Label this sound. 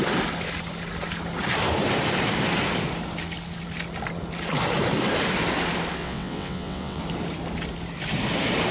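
ocean waves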